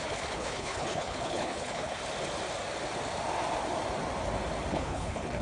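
Road traffic: cars driving past on a multi-lane road, a steady rush that swells as a vehicle goes by in the second half.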